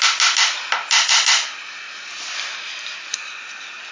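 Cut-open plastic lotion tube crackling as it is worked with hands and tools: a quick run of about eight sharp clicks in the first second and a half, then quiet handling.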